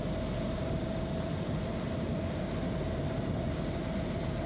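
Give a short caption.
Large fin fan cooler fan running: a steady rushing drone with a constant mid-pitched whine and low rumble.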